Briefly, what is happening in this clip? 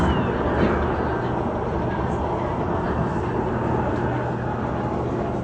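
Singapore MRT train running at speed, heard from inside the carriage.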